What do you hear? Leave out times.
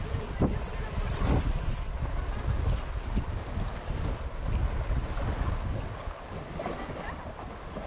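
Wind buffeting the microphone in gusts over small waves lapping at the shore of a lake, with a few brief sharp splashes.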